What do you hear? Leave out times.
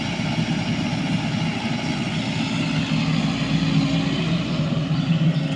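Sany SY55C mini excavator's diesel engine running steadily as it digs and moves soil, its note shifting a little as the arm works. A few sharp knocks break in now and then.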